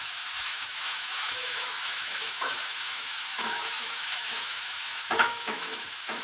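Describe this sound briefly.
Shredded vegetables stir-frying in a nonstick wok: a steady sizzle, with a spatula scraping and knocking against the pan at irregular moments as it tosses the cabbage and carrot.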